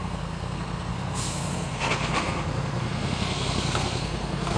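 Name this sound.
motorcycle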